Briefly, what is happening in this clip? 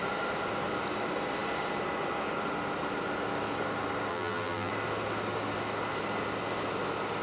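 Parked Airbus A320 jet airliner running steadily at the gate: a constant rush with several steady high whining tones over it, and a low hum that drops out now and then.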